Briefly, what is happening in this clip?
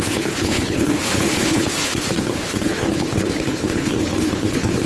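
Fireworks display firing a dense, unbroken barrage of rapid bangs and crackling, with bursts of hiss here and there.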